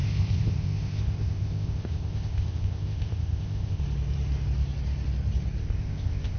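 Steady low outdoor rumble with a faint constant hum, unbroken throughout.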